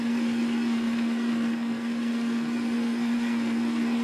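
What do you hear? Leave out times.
High-powered countertop blender running steadily, blending a strawberry, banana and milk smoothie in its jar.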